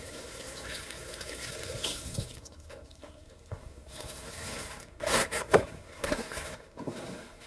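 Kitchen sink tap running as hands are rinsed, stopping about two and a half seconds in. A few louder rustling rubs follow about five seconds in.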